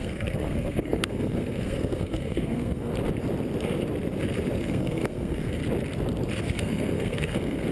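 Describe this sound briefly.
Wind buffeting the camera's microphone while a mountain bike descends a dirt trail at speed, with a steady low rumble from the tyres on the track and scattered short rattles and clicks from the bike.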